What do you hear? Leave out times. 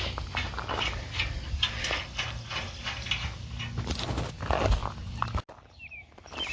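Irregular light clicks and knocks of hand work on a steel trailer frame and its bolts, over a steady low hum.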